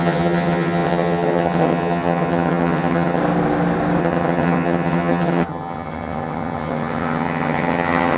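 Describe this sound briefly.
ScotRail Class 170 Turbostar diesel multiple unit pulling away from the platform.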